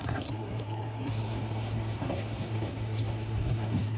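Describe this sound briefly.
Scratches being sanded out of a plastic motorcycle fairing panel with water: stretches of wet, rasping hiss over a steady low hum.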